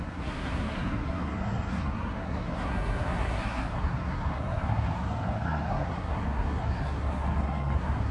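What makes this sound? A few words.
engine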